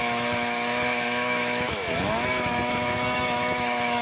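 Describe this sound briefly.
Stihl chainsaw ripping a log lengthwise at full throttle.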